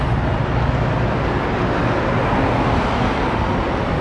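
Steady outdoor road-traffic noise, a car driving past over a low rumble, swelling slightly in the middle.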